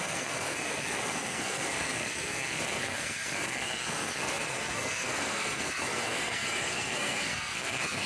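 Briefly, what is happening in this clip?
Handheld angle grinder with a cut-off disc cutting through a steel angle bar: a continuous, loud, high grinding.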